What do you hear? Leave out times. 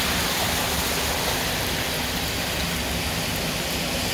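Vehicles wading through deep floodwater on a street, their tyres pushing and splashing the water in a steady rushing noise.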